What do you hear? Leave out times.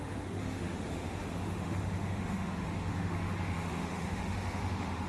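Road traffic going by with a steady low engine hum.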